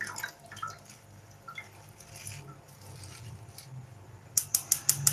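Milk dripping from a plastic packet into a metal pan in small soft drips, followed near the end by a quick run of sharp clicks.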